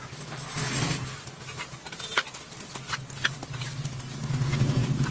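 Small petrol engine running at low speed, a little louder about four and a half seconds in, with a scatter of sharp clicks and snaps over it.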